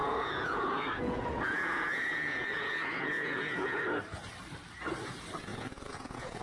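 Animals fighting, with a long high-pitched squealing call lasting about two and a half seconds that cuts off about four seconds in, followed by a quieter moment and then harsh calls again near the end.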